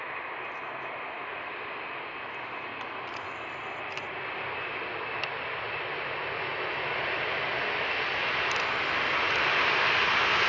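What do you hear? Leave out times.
Boeing 747-400's four turbofan engines at takeoff thrust.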